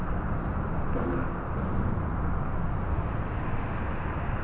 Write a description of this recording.
Christmas evening but no mass in the village. SD-702/Me-64 NOS.